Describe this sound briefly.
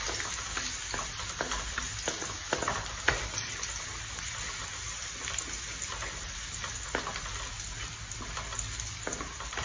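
Minced garlic, green onion and chili sizzling in hot oil in a metal wok, stirred with a wooden spatula.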